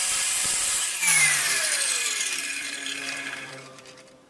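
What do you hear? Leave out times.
A power tool running in two bursts.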